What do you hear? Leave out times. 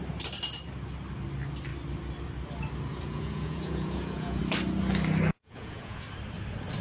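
A few sharp metallic clanks and clinks of hand tools against steel parts.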